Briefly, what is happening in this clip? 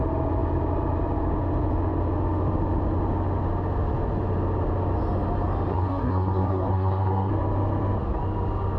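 Honda Gold Wing DCT's flat-six engine running at a steady cruise, with wind and road noise, heard from the rider's seat.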